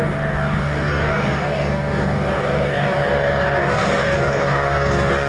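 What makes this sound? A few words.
ultralight aircraft engine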